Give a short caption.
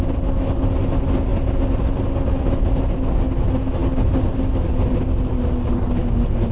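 Twin Mercury Racing 400R V10 outboard engines running at high speed, a steady drone over a heavy rumble of wind and hull on the water, with wind buffeting the microphone.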